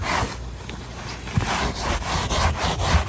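Paper towel rubbed briskly back and forth over a Kool Seal-coated mobile home roof around a cut vent hole, a quick run of scrubbing strokes that pauses for about a second, then starts again.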